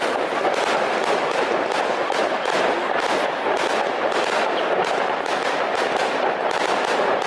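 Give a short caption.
Fireworks display: aerial shells bursting in a dense, unbroken barrage of rapid bangs and crackling.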